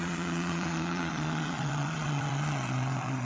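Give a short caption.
Cummins diesel in a 1993 Ford F-350, running at full load on a truck pull with its FMW S467.7 turbo. The engine note climbs slowly.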